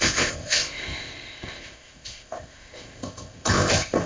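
Kitchen knife cutting rhubarb stalks into half-inch pieces on a wooden cutting board. The blade knocks on the board three times in the first second, taps faintly in between, and knocks twice more, louder, near the end.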